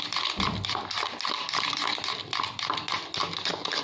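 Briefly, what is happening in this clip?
Wire whisk beating thick shrikhand (sweetened hung curd) in a bowl.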